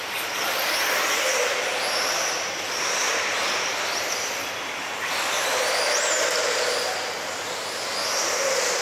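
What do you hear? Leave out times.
Tekno EB48 1/8-scale electric off-road RC buggies running on a dirt track: a continuous rushing noise of tyres and drivetrain.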